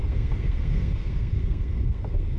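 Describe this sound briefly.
Airflow of a paraglider in flight buffeting the camera's microphone: a steady low wind rumble.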